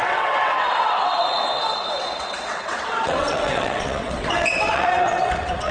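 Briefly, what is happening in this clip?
Futsal ball being kicked and bouncing on a sports-hall floor, with players' shouts echoing in the hall.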